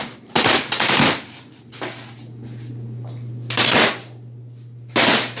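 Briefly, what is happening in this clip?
Spinning ceiling fan blades repeatedly smacking a foil (Mylar) birthday balloon: sharp, crinkly slaps at irregular intervals, often several in quick succession, over a steady low hum.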